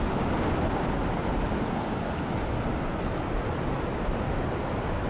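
Steady rushing of a swollen, fast-flowing river running over rocks in rapids.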